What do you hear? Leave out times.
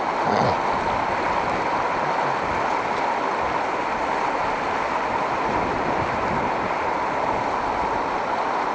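Steady rushing of a fast-flowing river.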